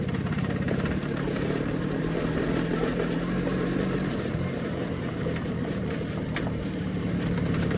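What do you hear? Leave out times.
Vespa scooter engine running on the road, its pitch rising and falling with the throttle, under a steady rush of wind and road noise.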